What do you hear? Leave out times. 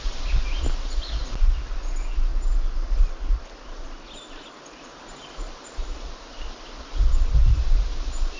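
Wind rumbling on the microphone in gusts.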